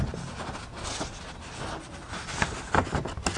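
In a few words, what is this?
paper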